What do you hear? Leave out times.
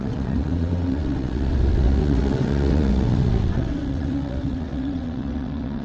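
Diesel engine of an Alexander Dennis Enviro200 single-deck bus, heard from inside the saloon as the bus pulls away.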